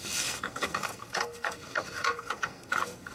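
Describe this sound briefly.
Scattered light metallic clicks and clinks from hands handling parts and tools under the van's exhaust.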